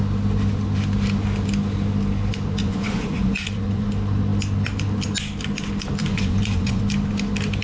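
Irregular small, sharp clicks and taps of plastic model-kit parts being handled and pressed together, the sharpest about three and four and a half seconds in, over a steady low hum.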